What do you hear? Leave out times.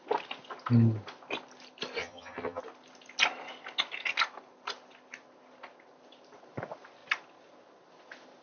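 Close-miked eating: slurping thick Chinese glass noodles coated in spicy tteokbokki sauce, and chewing, with chopsticks now and then clicking on the food container.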